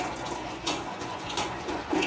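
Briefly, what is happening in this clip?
Electric stand mixer running, its beater kneading bread dough in a stainless steel bowl.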